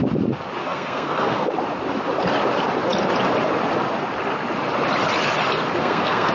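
Small sea waves lapping and washing against a rocky shore, a steady hiss of moving water. A brief low rumble comes just after the start.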